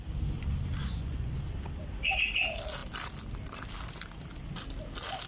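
Thin plastic grow bag of dried, hard-packed soil crinkling and crackling as a hand squeezes and handles it, with a few sharp crackles. A bird chirps briefly about halfway through.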